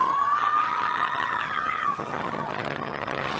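Euro-Mir spinning roller coaster car running along its track with wind rushing past the microphone. A high tone rises slowly for about two seconds, then fades, leaving the track rumble and wind.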